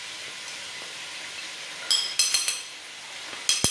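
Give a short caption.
Pieces of veal browning in butter in a pan, a steady sizzle. A metal spoon gives occasional sharp taps against a glass dish and a steel beaker.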